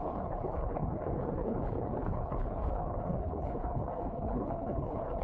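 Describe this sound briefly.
Steady rushing wind and road noise from a moving bicycle, with a steady high whine running through it.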